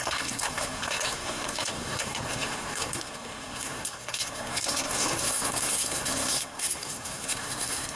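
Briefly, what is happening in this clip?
Light, irregular metallic clicks and clinks of an Allen key working in a cam roller's socket and small steel tools being handled against a steel steady rest, as the cam roller is being unscrewed.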